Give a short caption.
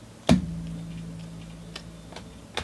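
Baseball cards handled and sorted by hand: light clicks and taps of card edges.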